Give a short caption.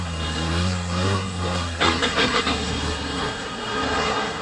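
MAN racing truck's 13-litre single-turbo diesel engine idling with a deep steady drone, its pitch wavering slightly.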